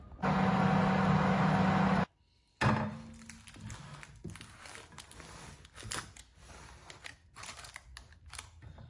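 A loud, steady rushing noise with a low hum lasts about two seconds and cuts off suddenly. Then a metal baking tray is set down with a sharp knock on a wire cooling rack, followed by parchment paper rustling and crinkling with light taps.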